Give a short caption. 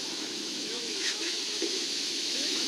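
Outdoor ambience of indistinct, murmured voices over a steady hiss.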